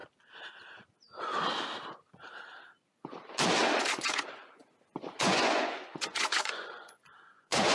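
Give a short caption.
A Ruger American Ranch bolt-action rifle in .223 firing a string of shots.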